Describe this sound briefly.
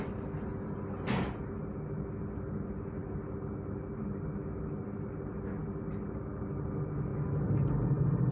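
Z 20500-series (Z2N) double-deck electric multiple unit standing with its equipment humming steadily.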